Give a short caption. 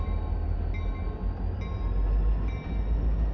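A freight consist of Union Pacific EMD diesel locomotives, among them an SD40N, running past with a steady low engine rumble as the train rolls through the yard.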